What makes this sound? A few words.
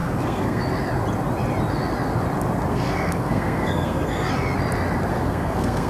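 bird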